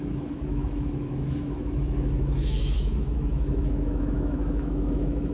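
Interior of a 2002 Orion VII CNG bus under way: a steady low engine drone with a steady whine held over it, and a short hiss about two and a half seconds in.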